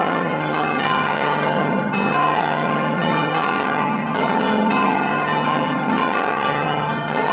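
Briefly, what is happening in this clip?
A peal of large church bells from a bell gate of eight bells, weighing 220 to 2800 kg, ringing together in a continuous, loud peal.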